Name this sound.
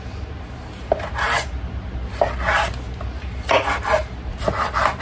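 knife chopping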